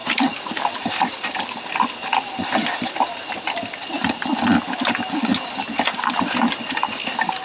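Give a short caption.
Blue Staffordshire bull terriers eating from a hand-held plastic bowl: an irregular run of small chewing, licking and smacking sounds and clicks throughout.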